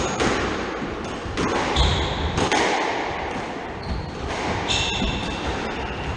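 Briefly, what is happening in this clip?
Squash rally.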